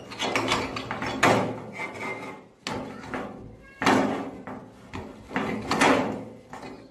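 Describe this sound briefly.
Steel rod and pliers working the rusty steel folding hinge of an old kick scooter as it is taken apart: an irregular series of metal knocks, clinks and scrapes.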